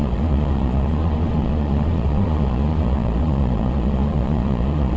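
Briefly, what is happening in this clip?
Cabin noise of an E5 series Shinkansen running through a tunnel: a steady, loud rumble with a constant low hum.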